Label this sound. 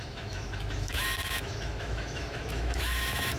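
air blower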